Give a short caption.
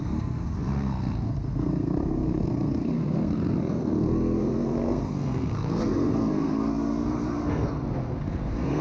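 Motocross dirt bike engine at race speed, revving up and falling back again and again as it accelerates, shifts and backs off for the turns.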